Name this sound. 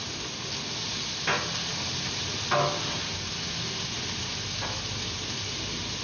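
frying food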